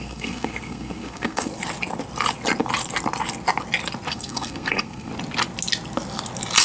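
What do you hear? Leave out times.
Close-miked crisp bites into yugwa, Korean fried rice-cake confections coated in puffed rice, each bite crackling loudly, with steady crunchy chewing between bites.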